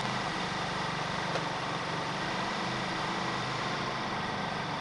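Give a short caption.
Yamaha 9.9 hp four-stroke outboard running steadily at idle on a test stand, its lower unit in a barrel of water.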